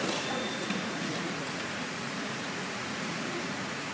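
Applause dying away at the start, then a quiet hall with faint voices murmuring over a steady hiss.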